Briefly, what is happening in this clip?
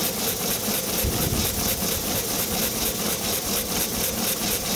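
1902 Toledo steam carriage's two-cylinder steam engine running steadily with its cylinder petcocks open, each stroke blowing steam out in a rapid, even chuff and hiss.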